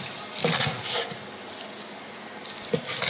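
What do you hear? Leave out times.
Kitchen knife cutting and slicing boiled pork trotters.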